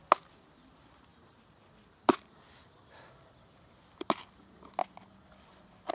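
Sharp plastic clicks and snaps from a clip-lock plastic food container being handled, its lid and latch flaps snapping, about five separate clicks with two close pairs.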